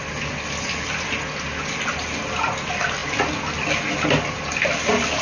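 Tap water running steadily into a sink as chillies are washed under it, with a few faint light knocks.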